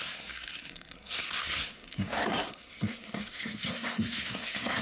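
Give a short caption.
Plastic bubble-wrap bag crinkling as a battery charger is slid into it and handled.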